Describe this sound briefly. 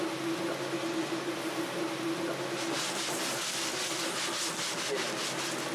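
Meat sizzling as it fries in a pan, stirred with a utensil that scrapes and knocks against the pan.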